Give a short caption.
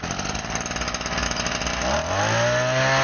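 A Kubota DB263 brush cutter's 26cc two-stroke engine runs after a few knocks as the machine is set down.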